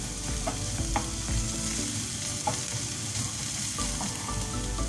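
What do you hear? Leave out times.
Chopped onions sizzling in oil in a frying pan as a wooden spoon stirs them, scraping and knocking against the pan.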